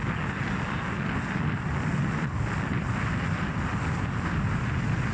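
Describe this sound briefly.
A motorboat running steadily at speed: a continuous engine drone mixed with wind on the microphone and water rushing past the hull.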